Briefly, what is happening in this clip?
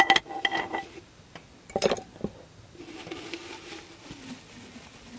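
Metal cookware and utensils clinking and clanking as they are handled.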